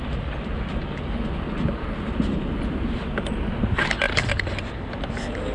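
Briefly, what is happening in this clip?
Steady rushing wind and road noise on a bicycle-mounted camera while riding down a street.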